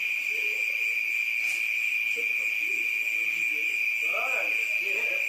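Steady, high-pitched chorus of night insects such as crickets, one unbroken shrill tone. Faint, murmured voices join in about three and a half seconds in.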